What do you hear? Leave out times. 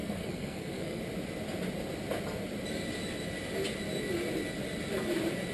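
Weinig rip-saw line running with its dust collection on. It makes a steady machinery din with a thin whine, and scattered clicks and knocks come as boards move along the chain conveyors.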